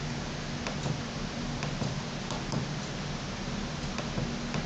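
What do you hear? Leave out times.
Button clicks from a FRITZ!Fon MT-F cordless phone handset's keypad as its navigation and menu keys are pressed, single clicks at irregular intervals, over a steady low hum.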